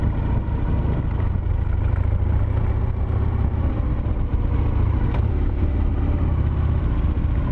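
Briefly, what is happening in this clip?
Harley-Davidson Sportster air-cooled V-twin engine of a dual-sport motorcycle running under way. Its pitch rises and falls as the throttle is worked.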